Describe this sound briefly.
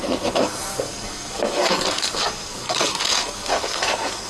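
A metal knife and fork scraping and clicking against a metal baking tray while cutting through a baked pizza and lifting pieces off crinkling baking paper, in a few short scratchy spells.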